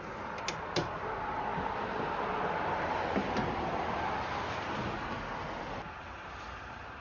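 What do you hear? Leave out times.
Light clicks and knocks of steel, brass screws and wood as a 1950s Disston keyhole saw's blade and handle are fitted back together.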